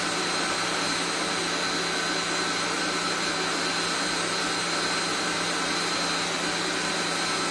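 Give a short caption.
Kenwood stand mixer's motor running steadily as its balloon whisk beats eggs and sugar into a pale, foamy génoise batter.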